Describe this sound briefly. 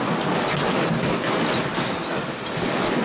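Two Siberian husky puppies play-fighting: a quiet, irregular jumble of scuffles, clicks and small dog noises.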